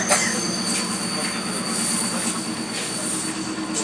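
Inside a suburban electric train at a platform: the steady hum of the train's equipment with a thin, high, steady whine, and a short knock right at the start.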